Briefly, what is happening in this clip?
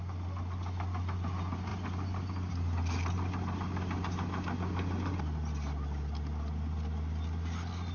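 Komatsu D51PX bulldozer's diesel engine running steadily as the machine works, its pitch dropping and rising a few times, with a few sharp metallic clanks.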